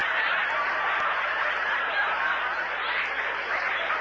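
Studio audience laughing, a long steady wave of loud laughter, heard on an old radio broadcast recording.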